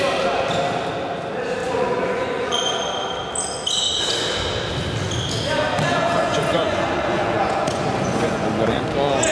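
Futsal being played on an indoor court: trainers squeaking on the floor in short high squeals, the ball being kicked and players shouting, all echoing around the large hall.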